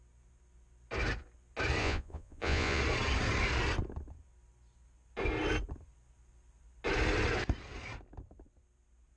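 Radio-controlled model tank driving in short spurts: five bursts of its drive running, the longest about a second and a half, the first very short, with near-quiet pauses between them.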